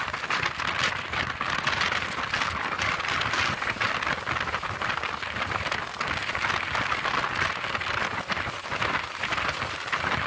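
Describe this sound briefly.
Wind buffeting a phone's microphone on a moving motorcycle, a loud, even rushing hiss with road and traffic noise underneath.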